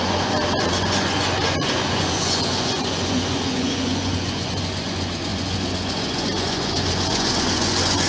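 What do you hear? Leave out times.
DB Class 612 diesel multiple unit pulling slowly along the platform, its underfloor diesel engines droning and its wheels rolling on the rails.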